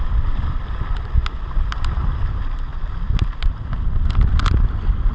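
Wind rumbling on the microphone out on open water aboard a Sea-Doo personal watercraft, with a scattering of short, sharp ticks.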